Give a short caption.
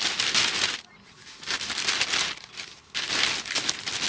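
Thin clear plastic vacuum storage bag crinkling in bursts as it is unfolded, handled and stuffed with clothes.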